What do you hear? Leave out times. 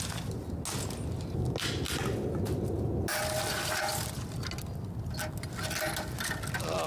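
Dry sticks and dead branches snapping and cracking as brush is dragged and broken by hand.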